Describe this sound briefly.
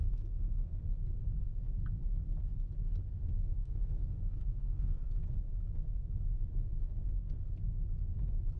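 Volvo XC40 T5 AWD being driven: a steady, loud low rumble of the car in motion, with a few sharp knocks along the way.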